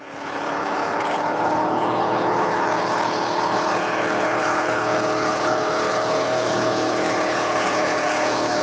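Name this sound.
racing boat engine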